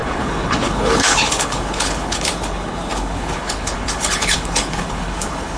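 Hands working at a window frame: one sharp click about half a second in, then a run of small clicks and knocks.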